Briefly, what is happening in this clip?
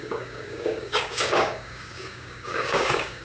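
A white plastic armour leg piece being handled as its two freshly glued halves are pressed together: a few scattered light knocks and clicks.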